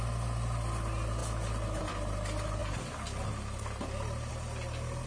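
JCB 3DX backhoe loader's diesel engine running as its front bucket digs into and lifts a load of large rocks, with a few knocks of stone against the steel bucket. The engine note changes and drops a little about three seconds in.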